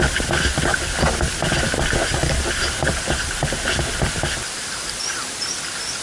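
Footsteps in rubber boots on a wooden boardwalk, a steady run of knocks about two to three a second over a low rumble, which stops suddenly about two-thirds through. After that come a few faint, high bird chirps.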